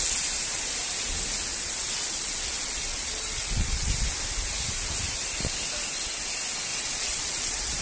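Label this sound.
rain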